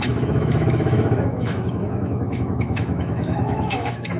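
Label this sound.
cylinder block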